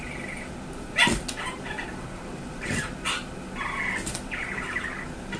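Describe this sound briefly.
A kitchen knife cutting and scraping along a silver carp's skin on a wooden cutting board, with scattered sharp clicks. Short bird-like chirps come and go throughout.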